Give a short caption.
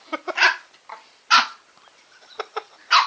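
Shih-tzu puppy barking in short, sharp yips.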